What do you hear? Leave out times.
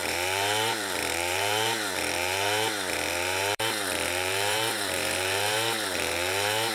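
Stihl chainsaw running at full throttle as it cuts through logs.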